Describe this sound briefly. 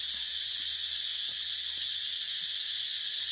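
Steady, high-pitched drone of an insect chorus, with a few faint clicks.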